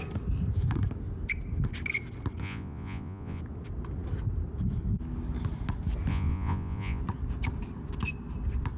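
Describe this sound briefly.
Basketball being dribbled on an outdoor hard court, an uneven run of sharp bounces.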